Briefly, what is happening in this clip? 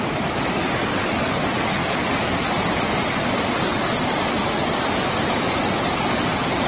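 Creek water rushing over a rock cascade: a steady noise of whitewater.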